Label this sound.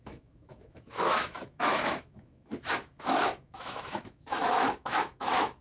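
mortar spreading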